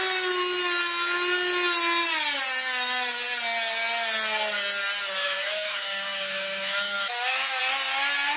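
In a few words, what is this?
rotary tool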